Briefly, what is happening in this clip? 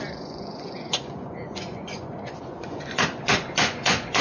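Sharp blows on the old plastic EVAP charcoal canister as it is being broken open.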